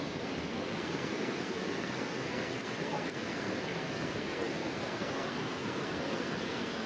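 Large waterfall: a steady, even rush of falling water and spray.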